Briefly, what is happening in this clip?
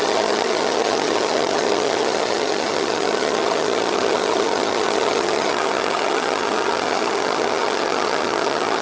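Steady cabin drone of a high-wing light aircraft in cruising flight: engine and propeller holding one even pitch under a constant hiss of airflow, heard from inside the cabin.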